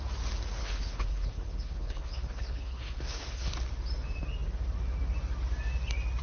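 Outdoor ambience: a steady high-pitched insect drone, with a bird repeating short chirping notes from about two seconds in, over a steady low rumble.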